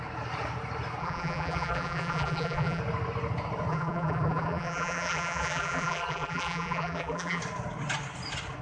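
Steady engine and road rumble of a vehicle cruising along a highway, growing a little louder midway and then easing back.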